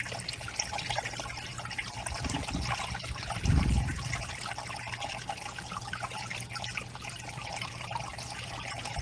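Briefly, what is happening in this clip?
Water trickling steadily down a small stone waterfall into a shallow pool, with a few short low rumbles.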